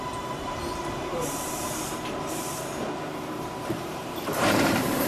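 R62A subway car coming to a stop at a station platform, with a steady whine throughout. Two short hisses of air come about one and two seconds in, then a louder rush of noise lasting about a second near the end.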